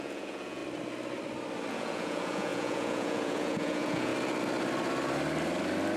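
Off-road trial buggy's engine running close by at a fairly steady speed, then revving up and falling back near the end.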